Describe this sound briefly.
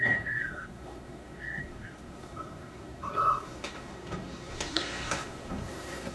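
A person whistling a tune in short phrases, several of them starting with an upward slide into the note.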